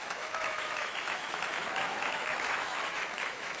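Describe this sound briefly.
Crowd applauding: dense, steady clapping.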